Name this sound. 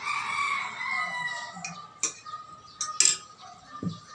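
rooster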